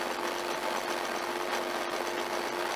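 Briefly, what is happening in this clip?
Cummins NTA-855 six-cylinder turbo diesel of a Case IH 9370 Steiger tractor running steadily.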